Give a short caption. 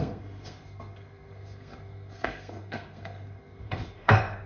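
Several household knocks and clunks from someone handling things in a room.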